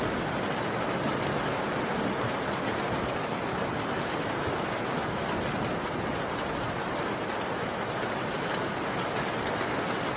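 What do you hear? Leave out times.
Steady heavy rain.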